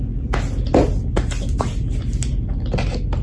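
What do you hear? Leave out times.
Crispy breading of a Popeyes fried chicken sandwich crunching close to the microphone.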